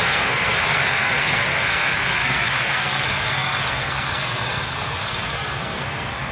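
Four-engined Airbus A380 jet engines running as the airliner rolls past on the ground: a steady roar with a thin high whine on top, slowly growing fainter as it moves away.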